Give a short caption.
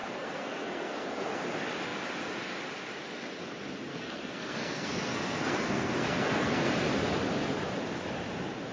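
Atlantic surf breaking on a sandy beach.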